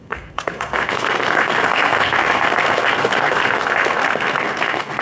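Audience applause, starting about half a second in and quickly swelling to full clapping, then beginning to die down near the end.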